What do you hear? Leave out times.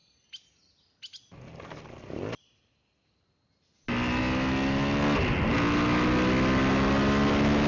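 Birds chirping.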